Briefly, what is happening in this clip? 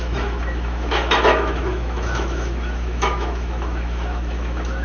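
Metal tools and a tape measure clattering and rattling as they are handled on a workbench.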